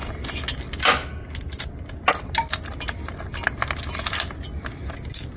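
Steel lifting chain and a bolt and washer clinking in the hand as the chain is rigged to an engine for a hoist lift: irregular metal-on-metal jingles, the loudest a little over half a second in.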